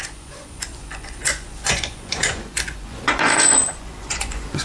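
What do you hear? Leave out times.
Metal lock picks clicking and scraping inside a cruciform lock while it is single-pin picked. Irregular sharp ticks.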